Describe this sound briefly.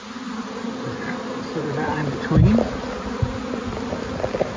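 Honey bees buzzing steadily in a swarm around an opened hive.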